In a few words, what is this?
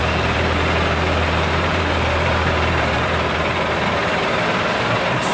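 truck engine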